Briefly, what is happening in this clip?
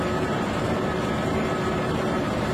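Mobile crane's engine running steadily with a constant hum and whine while the crane hoists a load.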